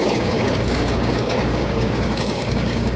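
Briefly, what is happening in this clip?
Scrambler carnival ride running, its rotating arms and tubs making a steady mechanical running noise with a low hum.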